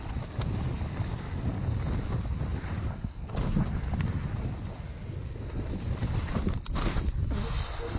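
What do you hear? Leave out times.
Mountain bike ridden along a muddy, leaf-covered woodland trail: steady wind noise on the camera microphone over the rumble of tyres on the dirt, with a few brief knocks from the bike.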